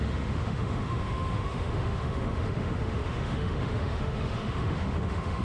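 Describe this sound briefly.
125cc two-stroke shifter kart engine running, heard onboard with heavy wind noise on the microphone; the engine pitch rises and falls slowly.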